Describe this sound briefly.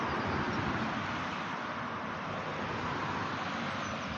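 Road traffic passing on the street.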